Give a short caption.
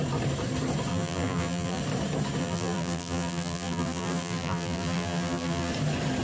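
Electric meat grinder running steadily as it grinds candy-coated chocolates, a constant motor hum with scattered crackles as the candies are crushed.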